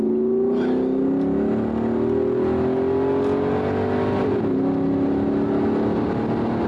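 Supercharged Mercedes M119 V8 accelerating hard under kickdown, its revs climbing steadily. The automatic gearbox upshifts about four and a half seconds in and the note drops, then carries on pulling.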